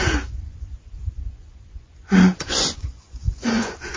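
A man crying: sharp gasping breaths and sniffs with short broken sobs, three bursts in all, the loudest about two and a half seconds in.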